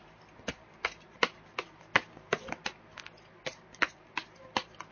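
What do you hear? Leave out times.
Tarot cards being shuffled and handled.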